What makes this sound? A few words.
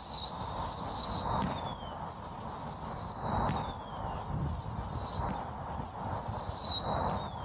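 firework cake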